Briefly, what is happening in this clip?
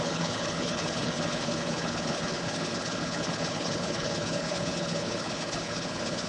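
Gardner 2H30-30 double disc grinder running with its right grinding head turned on: a steady machine hum and whir.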